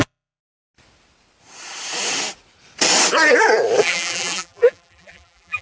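A cat's rough, wavering call lasting about a second and a half, then a few short squeaky sounds near the end.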